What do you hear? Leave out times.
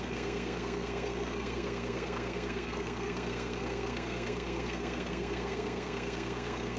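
Aquarium pump motor humming steadily, with faint scattered ticks.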